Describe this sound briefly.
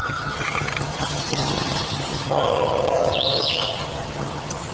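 Birds calling in the trees.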